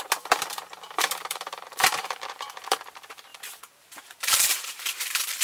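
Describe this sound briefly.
Live snakes writhing in an aluminium basin, their bodies scraping and slapping against the metal in two spells of clatter, with scattered clicks between.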